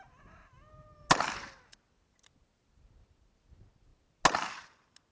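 A .44 Special revolver fired twice, about three seconds apart, each shot a sharp crack with a short tail.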